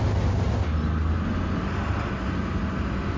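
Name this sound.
pickup truck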